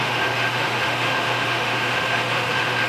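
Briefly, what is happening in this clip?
Metal lathe running steadily with a constant low hum while a file is held against the spinning 1018 cold-rolled steel screw blank to break its edges.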